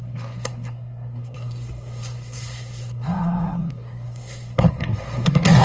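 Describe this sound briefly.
Food processor running, churning a thick black bean and date brownie batter. It runs in two spells.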